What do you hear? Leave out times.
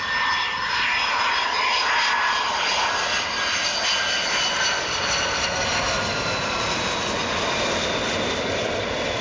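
The F-35 Lightning II's single turbofan rumbles and whines during the landing rollout, its whine sliding down in pitch.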